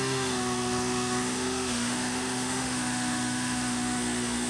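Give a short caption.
A small petrol engine running at high speed.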